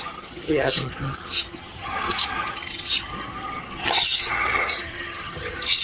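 Crickets chirping faintly in short, evenly repeated high trills, with a single sharp click about four seconds in.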